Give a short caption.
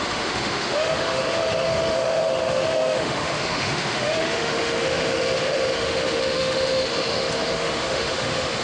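Three-rail O-gauge model locomotive's sound system sounding a two-note train horn signal.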